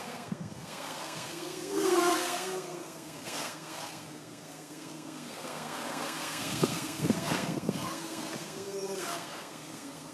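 Armattan 290 quadcopter's motors and propellers whining, the pitch rising and falling with throttle changes during acrobatic flight, loudest in a burst of throttle about two seconds in. A few sharp crackles come about six and a half to seven and a half seconds in.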